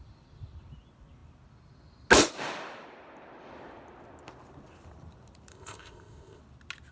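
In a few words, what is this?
revolver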